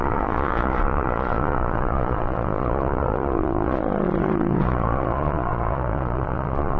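Honda ADV 150 scooter on the move: its single-cylinder engine running steadily under a heavy rush of wind on the bike-mounted microphone. About four seconds in, a tone falls in pitch over roughly a second.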